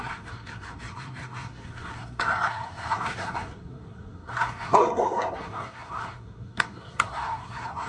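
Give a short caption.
Metal spoon stirring and scraping along the bottom of a pan of simmering wine and tomato-paste sauce, with liquid sloshing and irregular scrapes and clicks of spoon on pan.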